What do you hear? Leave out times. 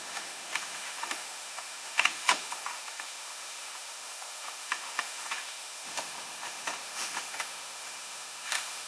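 Irregular small clicks and taps of a Torx screwdriver and the plastic and metal parts of an aftermarket paddle shifter as a long screw is driven to fix it behind the steering wheel, some clicks coming in quick pairs.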